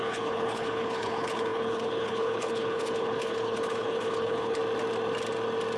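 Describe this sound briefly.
Radio-controlled construction machine working, its small electric drive giving a steady, unchanging whine over dense clicking and rattling of gears and moving material.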